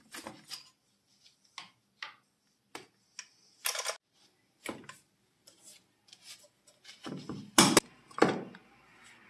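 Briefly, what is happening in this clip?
Metal casing and parts of a figurine-shaped gas table lighter clicking, tapping and clanking as it is taken apart by hand. There are scattered light taps and scrapes.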